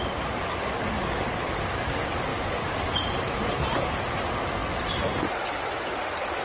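Shallow river flowing over rocks: a steady, faint wash of water. A few faint short high chirps sound over it, and a low rumble underneath drops away about five and a half seconds in.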